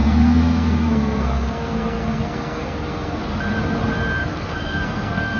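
Large Volvo wheel loader's diesel engine running with a steady low drone. From a little past halfway, a reversing alarm starts beeping at an even pace, a bit under two beeps a second.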